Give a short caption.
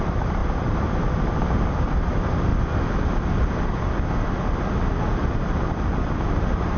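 Weight-shift microlight trike's pusher engine and propeller running steadily in flight, with a faint steady whine in a dense rush of air noise on the wing-mounted camera.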